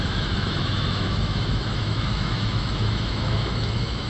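Steady low rumble with an even hiss over it.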